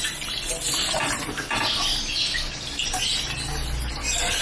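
Metal spoon scooping sauce from a pan of saucy chicken stew, with small wet sounds and two light clicks about half a second apart a little over a second in.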